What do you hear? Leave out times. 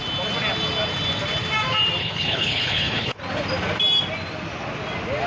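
Roadside crowd talking over traffic noise, with vehicle horns sounding.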